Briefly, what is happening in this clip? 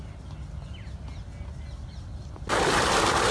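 Rushing water.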